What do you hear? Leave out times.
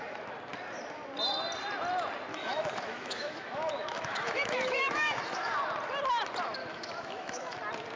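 Basketball game in a large hall: a ball bouncing on the court under a steady hum of many voices, with repeated short high-pitched squeals.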